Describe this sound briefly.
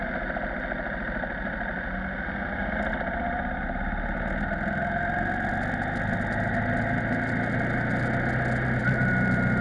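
KTM 990 Supermoto R's LC8 V-twin engine running on a winding mountain road, its pitch rising and falling several times as the bike speeds up and slows through the bends, over a steady rush of wind.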